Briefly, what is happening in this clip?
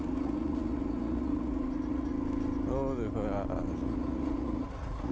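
Royal Enfield Thunderbird 350's single-cylinder engine running steadily while being ridden.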